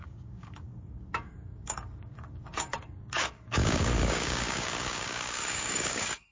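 Impact wrench hammering the center nut down onto the Silverado 2500HD's CV axle shaft, running for about two and a half seconds and stopping abruptly. A few light metal clicks come first as the socket goes onto the nut.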